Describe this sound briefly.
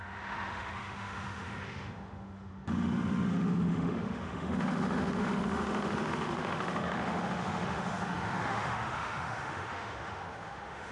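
Heavy trucks passing on a motorway.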